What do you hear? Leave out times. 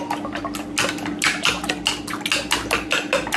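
Eggs and milk being beaten in a bowl for French toast.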